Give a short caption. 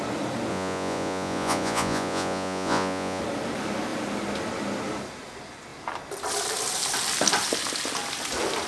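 A few knocks and clatter.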